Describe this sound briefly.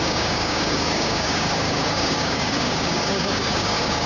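Steady, loud noise with indistinct voices murmuring underneath and no clear words.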